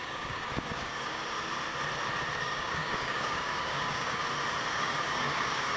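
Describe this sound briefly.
Go-kart engine running steadily, its note drifting slightly up and down, with a few low thumps.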